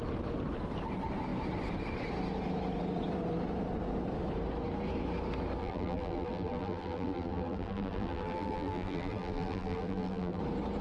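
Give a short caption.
Go-kart engine running hard, heard from onboard.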